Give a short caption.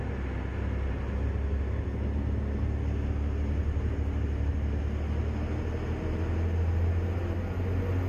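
A moving road vehicle: steady engine and road rumble.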